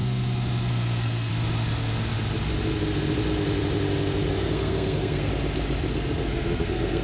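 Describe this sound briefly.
2020 Suzuki GSX-R1000R's inline-four engine running on track.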